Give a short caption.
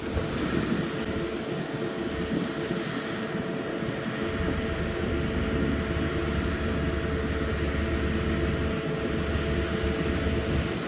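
Diesel engines of heavy construction machinery running steadily.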